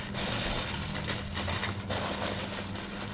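Plastic snack packaging and a plastic carrier bag rustling and crinkling as they are handled, over a steady low hum.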